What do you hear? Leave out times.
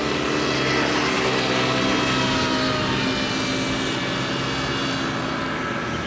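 Radio-controlled model F-22 flying circuits overhead, its motor giving a steady whine.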